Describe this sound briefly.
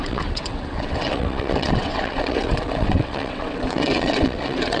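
Mountain bike riding on a dirt road: tyre noise on the sandy, stony surface with frequent knocks and rattles from the bike over bumps, and wind on the microphone.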